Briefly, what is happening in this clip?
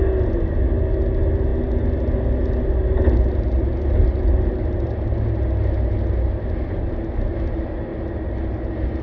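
Car driving on a city street, heard from a camera mounted on its hood: a steady low rumble of engine and road with a faint hum that comes and goes.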